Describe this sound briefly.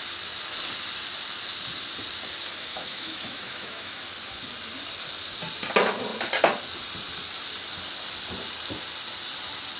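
Burger patties sizzling in a frying pan, a steady hiss.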